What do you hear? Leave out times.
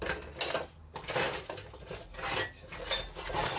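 Metal hand tools and wooden pieces clinking and clattering as they are handled and rummaged through in a tray of tools, in a string of short knocks.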